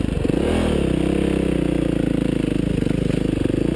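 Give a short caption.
KTM 530 XC-W dirt bike's single-cylinder four-stroke engine running and revving unevenly on a steep rocky hill climb, with scraping and clattering from the rough ground.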